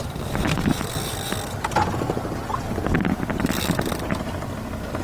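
A few irregular knocks and clunks on a fishing boat, the strongest about three seconds in, over a steady low hiss of wind and water.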